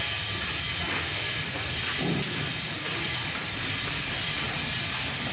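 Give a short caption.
A steady loud hiss, with a few faint, brief voice-like sounds in it.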